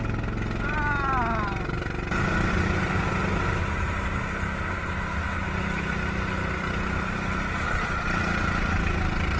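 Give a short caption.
Go-kart engine running under way, heard from the kart itself with wind and road noise.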